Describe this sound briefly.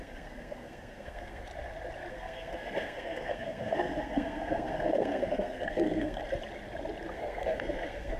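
Water gurgling and sloshing steadily, with a few louder swells.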